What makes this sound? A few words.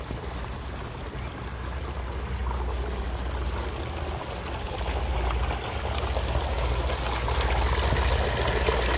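water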